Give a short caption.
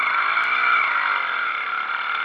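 80cc two-stroke motorized-bicycle engine running steadily while riding.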